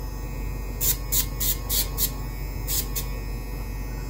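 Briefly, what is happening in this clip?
Dog nail grinder (pet Dremel) running with a faint steady whine, its drum touching a puppy's claws in six short grinding hisses.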